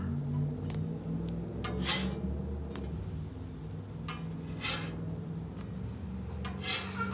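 A metal spatula scrapes across a Blackstone flat-top griddle as it slides under pancakes to flip them. There are four short scrapes about two seconds apart, over a low steady hum.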